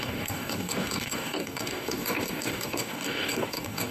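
Caravan jockey wheel being wound down by its handle, the winding mechanism clicking in a steady run of about five clicks a second with a couple of louder knocks, as the wheel takes the caravan's weight.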